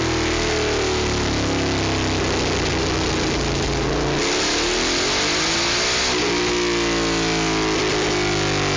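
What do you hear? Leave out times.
Yamaha Super Ténéré's 1200 cc parallel-twin engine, breathing through Arrow exhausts, run on a rolling-road dyno.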